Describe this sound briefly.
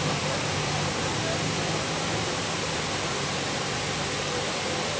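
Bald River Falls pouring down a steep rock face into its plunge pool: a steady, even rush of falling water that does not change.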